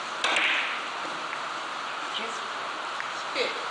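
Carom billiard balls clacking together during a scoring three-cushion shot: a loud cluster of sharp clacks about half a second in, then a few fainter clicks as the balls roll on and touch.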